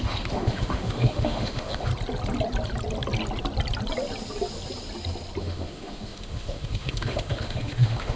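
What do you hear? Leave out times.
Scuba diver breathing through a regulator underwater.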